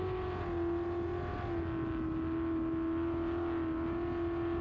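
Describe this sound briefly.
Racing jet boat's engine running hard, heard from on board.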